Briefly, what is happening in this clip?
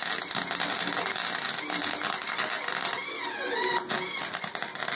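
Small Harbor Freight welder's electric arc crackling and sputtering irregularly as a bead is run on steel plate.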